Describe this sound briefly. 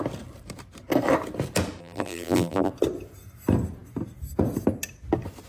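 Oak floorboard being knocked into place with a flooring pull bar and mallet: about a dozen irregular wooden knocks and thuds as the last board is driven tight against the baseboard.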